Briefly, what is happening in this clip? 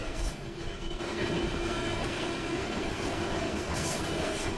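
Norfolk Southern GE AC44C6M diesel locomotive's air horn sounding for a grade crossing.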